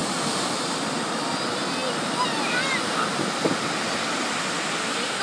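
Ocean surf washing and breaking in a steady rush, with faint high children's voices calling now and then over it.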